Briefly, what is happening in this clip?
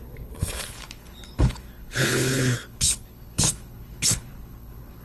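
Sealed cardboard trading-card boxes being handled and set down on a table: irregular knocks and thuds.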